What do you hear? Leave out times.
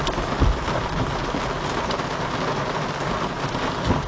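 Heavy rain mixed with small hailstones pelting a car, a dense steady hiss with scattered sharp ticks of stones striking and a few dull knocks.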